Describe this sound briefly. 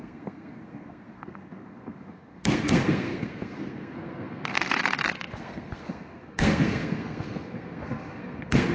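Aerial firework shells bursting one after another, each bang echoing as it fades, with bursts of crackling after a few of them.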